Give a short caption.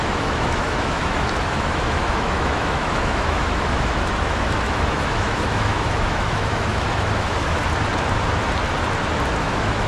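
Steady rushing noise of a flooded, fast-running river, with a low steady hum underneath.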